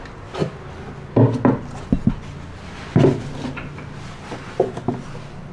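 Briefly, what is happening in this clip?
Footsteps and scattered knocks on the fibreglass steps of a catamaran hull as someone climbs down through a deck hatch.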